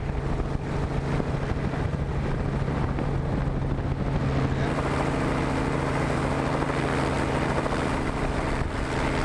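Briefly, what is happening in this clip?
Helicopter engine and rotor drone heard from inside the aircraft, steady throughout, with a suppressed AR-style rifle firing about a dozen shots.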